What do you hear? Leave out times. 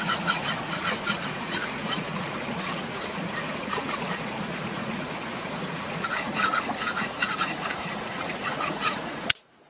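Shallow rocky stream flowing.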